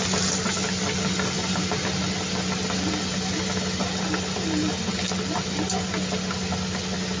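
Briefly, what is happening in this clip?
Besan-battered bread pakoras deep-frying in hot oil in an iron kadhai: a steady sizzle and bubbling, with a steady low hum beneath.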